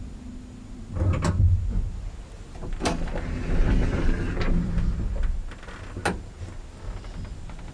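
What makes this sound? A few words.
squeal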